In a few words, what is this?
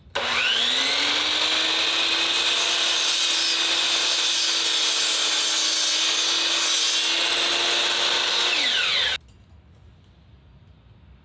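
miter saw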